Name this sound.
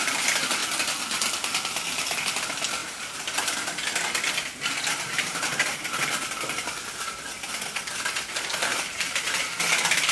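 bicycle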